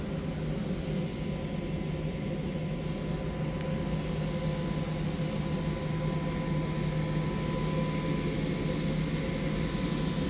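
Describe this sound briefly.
Frecciarossa ETR500 high-speed train standing at the platform, its equipment running with a steady loud hum.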